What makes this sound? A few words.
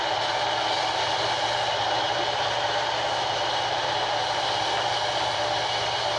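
band saw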